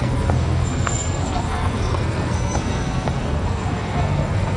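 Steady low rumble with a hiss of outdoor background noise, broken by a few faint, short, high chirps.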